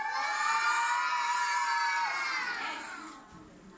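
A class of young children shouting out together in one long, drawn-out cry of surprise, rising at the start and fading away after about three seconds.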